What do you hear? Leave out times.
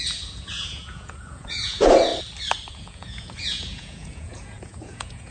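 Birds chirping outdoors in repeated quick clusters of short, high, falling notes.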